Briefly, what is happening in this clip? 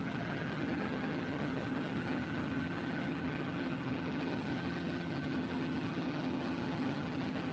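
Jet ski engine running steadily under throttle while pushing against a strong flood current.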